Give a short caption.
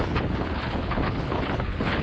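A Honda PCX 125 scooter's single-cylinder engine and road noise while riding, largely covered by heavy wind buffeting on the microphone. The noise stays loud and steady.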